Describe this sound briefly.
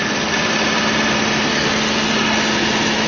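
A small utility work vehicle's engine running close by.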